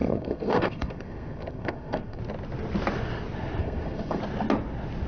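Scattered clicks and knocks from equipment being handled while computers are switched. There is a cluster in the first second, a few lighter ticks after, and one sharp click near the end.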